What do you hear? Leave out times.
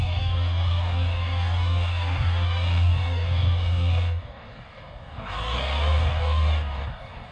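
John Deere tractor's diesel engine running steadily.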